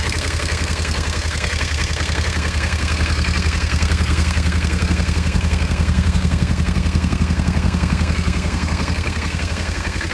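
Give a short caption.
Kawasaki KLE 250 motorcycle engine starting almost at once and settling into a steady idle.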